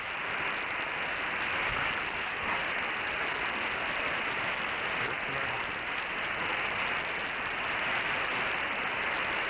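Steady hiss of noise, like static, even throughout with no distinct events.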